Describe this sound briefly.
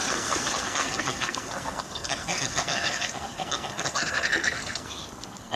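A gathered flock of geese, greylags among them, honking over and over, mixed with calls from ducks and other waterfowl close by.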